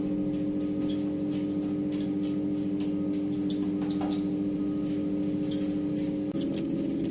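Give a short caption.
A steady mechanical hum.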